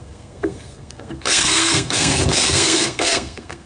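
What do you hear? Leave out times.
Cordless drill driving screws into a pine board.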